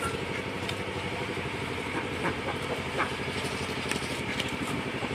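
A small engine running steadily in the background with a fast, even pulse, with a few light clicks over it.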